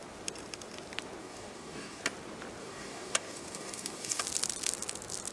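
Burning stack of straw big bales crackling and popping over the steady noise of the flames, with a flurry of crackles about three and a half seconds in.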